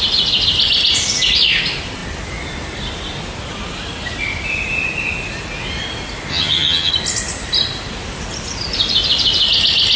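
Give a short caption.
A songbird singing.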